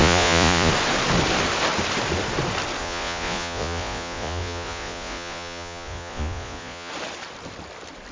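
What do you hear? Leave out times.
River water rushing around a kayak running a riffle, with scattered knocks against the boat.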